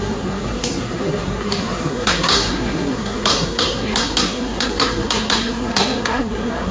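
A quick, irregular run of sharp knocks and clatters, roughly a dozen strikes, beginning about one and a half seconds in, over a steady electrical hum.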